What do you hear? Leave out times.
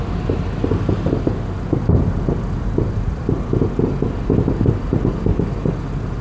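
Fireworks exploding.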